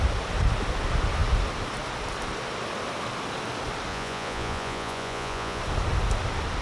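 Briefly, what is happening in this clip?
Heavy thunderstorm rain pouring down in a steady hiss.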